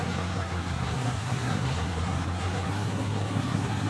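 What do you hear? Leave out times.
Truck engines running.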